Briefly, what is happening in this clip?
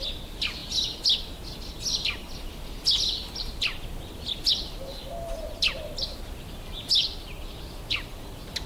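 Small birds chirping: many short, high chirps repeating through the whole stretch, with a few lower short calls now and then.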